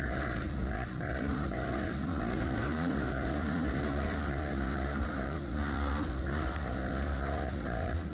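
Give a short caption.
Off-road racing engine heard onboard, revving up and down hard without letup as the throttle is worked along the trail.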